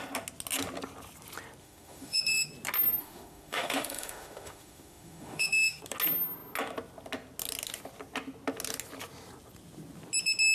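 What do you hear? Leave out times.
Click-type torque wrench on lug nuts: bursts of ratcheting clicks, with a sharp ringing click at intervals as each nut reaches the 140 foot-pound setting, nut after nut around the wheel.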